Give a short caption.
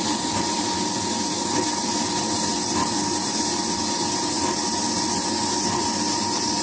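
Laser cutting machine running while its head cuts lettering into leather: a steady, even machine noise with a constant whine, and no breaks or knocks.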